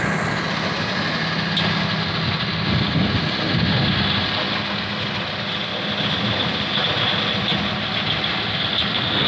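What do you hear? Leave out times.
Ashok Leyland tipper truck's diesel engine running steadily while the loaded body is raised to tip.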